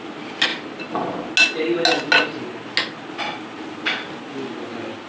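A spoon clinking and scraping against a bowl as beaten egg and milk-soaked roti pieces are stirred together, with about nine irregular sharp clinks.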